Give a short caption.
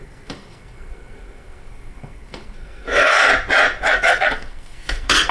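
A metal knife blade scraping and pressing through thin rolled dough onto a wooden board.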